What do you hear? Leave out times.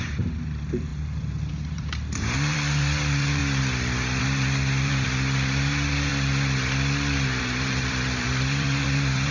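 An engine running steadily. Its pitch sags and comes back up several times, as if briefly loaded or throttled.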